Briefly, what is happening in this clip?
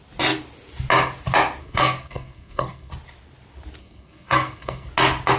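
Metal spoon scraping and knocking against a ceramic bowl while stirring chopped walnuts into grated celeriac in yogurt.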